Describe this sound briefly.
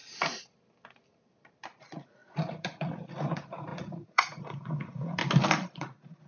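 Clear plastic cutting plates clicking and clattering as they are handled on a hand-cranked Stampin' Cut & Emboss die-cutting machine.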